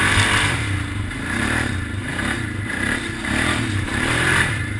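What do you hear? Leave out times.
ATV engine running on a rough trail, its pitch rising and falling with the throttle, with scattered knocks from the machine over the ground.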